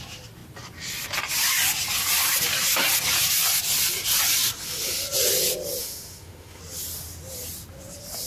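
Rustling and rubbing handling noise as a long fishing pole is gripped and moved, loudest from about one and a half to five and a half seconds in, with a softer burst near the end.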